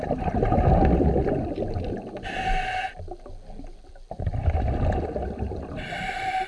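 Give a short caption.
Muffled, churning water noise picked up by a camera held underwater, swelling and fading.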